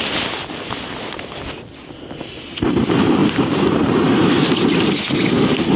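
Small backpacking gas stove being lit: handling and scraping around the stove, then about three seconds in a sharp click as it lights and the burner starts a steady rushing hiss that carries on, with a few light clicks near the end.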